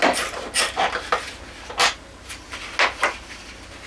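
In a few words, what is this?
hand tools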